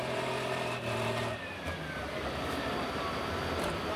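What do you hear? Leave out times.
Open-class pulling tractor's engine idling at the sled after its pull.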